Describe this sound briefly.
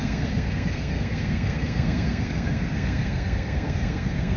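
CSX freight train's cars rolling past: a steady low rumble of wheels on rail.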